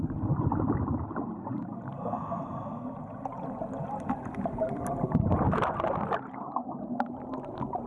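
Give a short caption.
Scuba regulator breathing recorded underwater.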